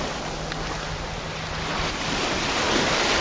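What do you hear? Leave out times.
Small sea waves breaking and washing up a pebble beach.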